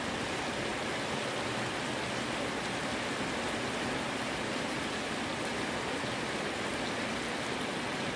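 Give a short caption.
Heavy tropical downpour falling steadily on a paved road, a dense, even hiss of rain splashing on the wet surface.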